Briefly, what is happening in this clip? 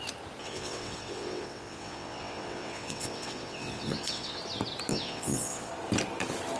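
Birds chirping faintly in the background.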